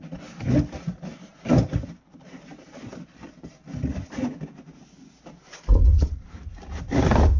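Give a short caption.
Cardboard gimbal box, foam case and paper inserts being handled and packed on a table: irregular rustling, scraping and light knocks, with a few heavier thumps as the box is set down and bumped.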